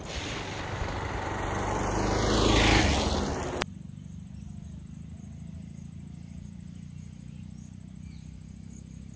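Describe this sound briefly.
A motor vehicle passes close by.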